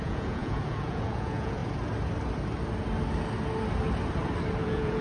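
Steady city street noise: a constant low rumble of traffic, with faint held tones from distant voices or sound carrying across the plaza.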